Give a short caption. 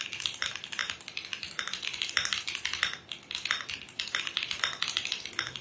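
Fast typing on an Akko ACR Pro 68 gasket-mount mechanical keyboard with Wuque Studio WS Red linear switches, a polycarbonate plate, and plate and PCB foam. A dense run of keystrokes with a few brief pauses.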